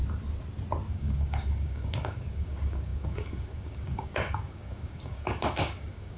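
A dog gnawing on a bone: scattered faint clicks of teeth on bone, a sharper crack about four seconds in and a quick run of three near the end.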